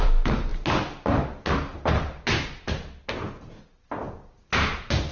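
Hard-soled shoes walking on a wooden floor: sharp heel-strike footsteps about two to three a second, each with a short ring after it, with a quicker run of steps near the end.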